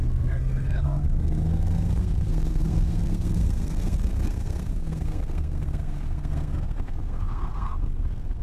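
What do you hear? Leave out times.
Turbocharged 3.8 L Buick V6 heard from inside the cabin, pulling hard through the gears, its pitch climbing and dropping several times.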